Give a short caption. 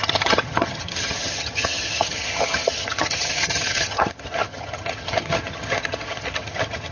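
Small brush scrubbing and scraping caked dirt and grease off the bare steel of a car's engine bay: a run of short scratchy scrapes and clicks.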